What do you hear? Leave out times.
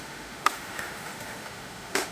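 A stunt scooter's wheels rolling on concrete pavement, broken by many sharp clacks and knocks as the scooter lands and hits a concrete ledge during repeated trick attempts.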